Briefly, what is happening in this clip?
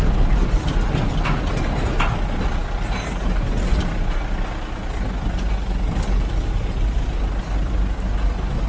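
Steady low rumble of vehicle engines, a dump truck among them, with tyre and road noise on a rough gravel road.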